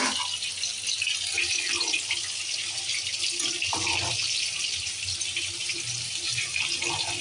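Pan of vegetable biryani steaming and simmering with a steady hiss, while a spoon stirs the rice and scrapes the pan a few times so it doesn't stick to the bottom.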